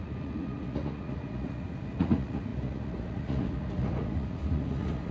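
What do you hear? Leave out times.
Kintetsu 8000 series electric train running, heard from inside motor car Mo8230: a steady rumble with a thin motor whine from its field-phase-controlled traction motors, and wheels clicking over rail joints at uneven intervals.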